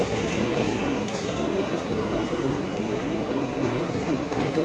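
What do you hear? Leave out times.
Subway train running along an elevated line, heard from inside the car: a steady rumble of wheels on rail with some clickety-clack.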